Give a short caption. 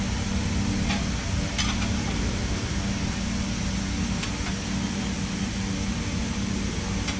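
Steady low machine hum with scattered light metal clicks and knocks as steel plates and a hex socket are set on a press bed, made ready to press out a fan-motor bearing.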